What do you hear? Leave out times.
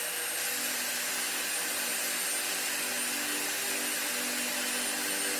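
Electric meat grinder running steadily, its motor humming as it pushes a soft paste through the mincing plate.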